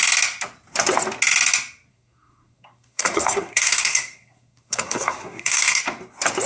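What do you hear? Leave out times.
A 1969 Honda CT90's single-cylinder engine being kicked over with the kickstarter.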